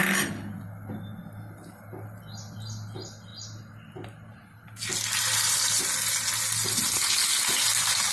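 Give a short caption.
Scattered light clicks and knocks.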